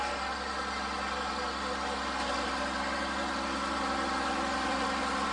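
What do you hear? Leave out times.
Ford 8240 tractor's diesel engine running steadily as the tractor pulls down the track, growing slightly louder.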